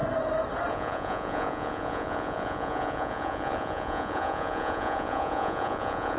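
Warn electric winch on the front of a Ram Power Wagon spooling in its cable under load, pulling the truck forward to pre-tension the line on the drum. It is a steady motor whine that grows stronger about two and a half seconds in.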